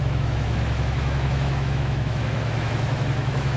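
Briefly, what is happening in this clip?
Steady low engine drone of a lake cruise boat under way, with an even hiss of wind and water over it.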